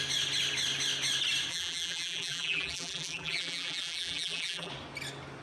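A flock of caged budgerigars chattering, a dense run of high chirps and squawks that dies down about four and a half seconds in.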